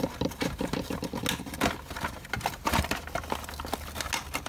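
Hands fumbling with a cardboard toy box: a dense, irregular run of small clicks, taps and scrapes, with a few sharper snaps near the two-second mark and again near the end.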